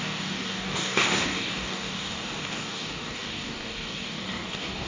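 Steady machinery hum and noise in a factory workshop, with one short, loud hiss about a second in.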